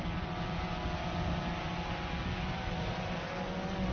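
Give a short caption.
Swellpro Splash Drone 4 quadcopter's propellers whining as it lifts off and climbs, the pitch of the motors wavering up and down.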